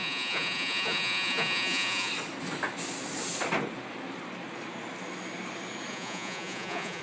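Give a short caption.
Hurco BMC 20 CNC vertical machining center milling metal: the spindle runs and the cutter chews through the workpiece over a steady hiss of coolant.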